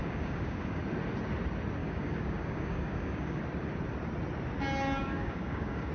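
Steady low rumble of an R160B subway train running away along the elevated line. About four and a half seconds in comes one brief horn toot.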